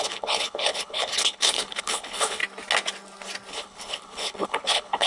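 Kitchen knife dicing salmon on a wooden cutting board: irregular taps of the blade on the board, several a second.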